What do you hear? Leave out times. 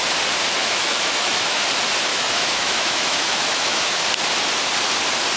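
Waterfall: many streams of water pouring off a cliff and cascading over rocks, a loud, steady rush of water that doesn't change.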